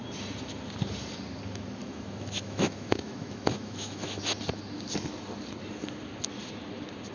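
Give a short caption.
Scattered light clicks and scrapes of a plastic Beyblade launcher and ripcord being handled, over a low steady hum.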